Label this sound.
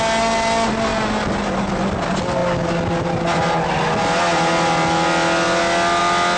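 race car engine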